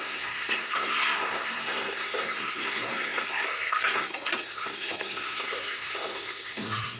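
Oil sizzling steadily in a wok of frying spices while boiled snails are scooped, dripping, out of their pot of water with a perforated metal skimmer, with splashing water and a few sharp metal clinks.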